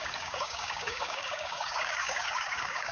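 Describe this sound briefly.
Shallow creek running and trickling over stones.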